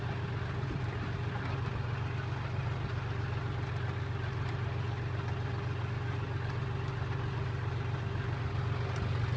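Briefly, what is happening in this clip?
Farm tractor engine running steadily under load while it drives a potato digger. A low, even engine note holds throughout, with a constant higher hum above it.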